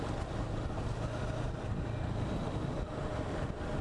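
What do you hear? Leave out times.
Kawasaki Vulcan S 650's parallel-twin engine running as the motorcycle is ridden.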